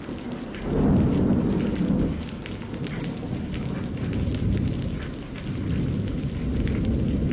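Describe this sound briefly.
Steady heavy rain with repeated rolls of thunder.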